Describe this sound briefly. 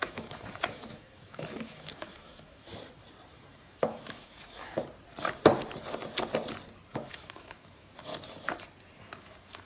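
Spatula stirring glue and shaving cream in a plastic bowl.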